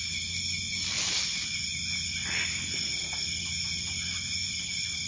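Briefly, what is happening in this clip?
Night chorus of insects and frogs: steady high-pitched trilling with a fast ticking pulse, broken by many short sharp chirps and clicks.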